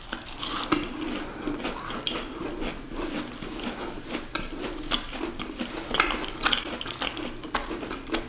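Close-miked chewing of freshly bitten macarons: a steady run of small crunches and crackles as the crisp shells break down, mixed with soft wet mouth sounds.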